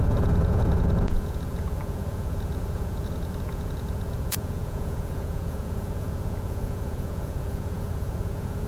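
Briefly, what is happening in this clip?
2007 BMW 525xi's inline-six engine idling at about 600 rpm during warm-up, heard from inside the cabin.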